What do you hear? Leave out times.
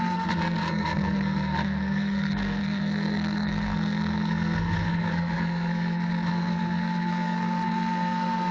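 Mitjet race car's engine heard from inside the cockpit, held in fourth gear at speed.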